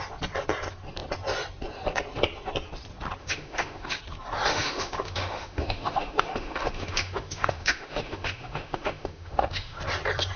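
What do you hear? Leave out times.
A man chewing mouthfuls of mutton curry and rice, with wet smacking and frequent small clicks throughout.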